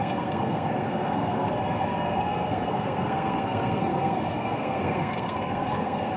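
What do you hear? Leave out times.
Steady cabin noise of a car at highway speed: tyres on the pavement and wind over the body.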